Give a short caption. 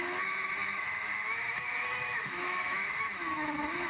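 Motorcycle-engined car-cross buggy at racing speed on a dirt track, heard from inside the cockpit: the engine revs climb on each straight and fall away into each corner, over and over, under a steady rush of wind and gravel.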